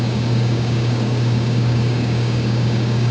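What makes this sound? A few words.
hum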